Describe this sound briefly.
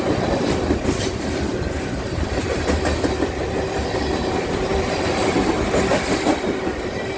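Freight train of tank cars rolling past close by: steel wheels clicking over the rail joints in a running clickety-clack over a steady rumble.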